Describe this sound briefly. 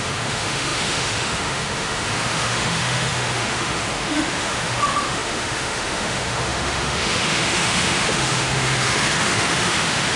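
Heavy rain falling steadily.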